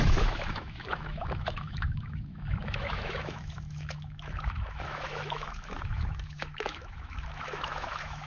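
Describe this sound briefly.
Paddle strokes from a stand-up paddleboard.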